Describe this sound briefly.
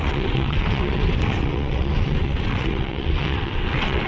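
FR325 inline skate wheels rolling over asphalt.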